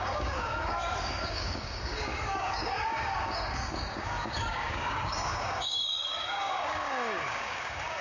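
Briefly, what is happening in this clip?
Live basketball game sound in a school gymnasium: a steady din of indistinct crowd voices and shouting, with a basketball bouncing on the court.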